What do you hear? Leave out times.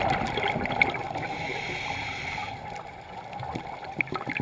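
Scuba regulator exhaust bubbles rumbling and gurgling, heard underwater through a GoPro camera housing.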